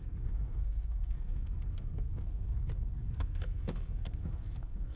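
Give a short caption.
Inside a car crawling along a rutted dirt track: a steady low rumble from the engine and tyres, with frequent small knocks and rattles from the suspension and body over the bumps.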